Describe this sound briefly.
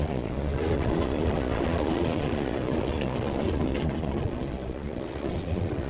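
Freight train cars rolling past close by.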